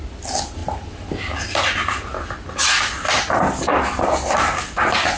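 Pages of a paperback picture book being handled and turned: a run of soft paper rustles and crinkles, the loudest in the second half.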